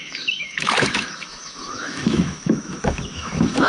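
A bass released into the water with a splash about a second in, followed by water sloshing and light knocks against the kayak.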